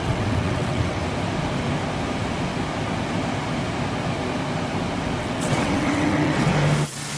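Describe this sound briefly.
WashTec SoftWash automatic gantry car wash running: a low machinery rumble.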